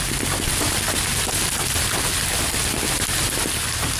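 Steady rain falling: an even hiss with many separate drops heard through it.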